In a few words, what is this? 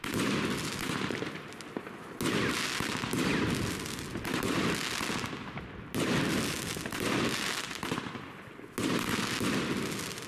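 fireworks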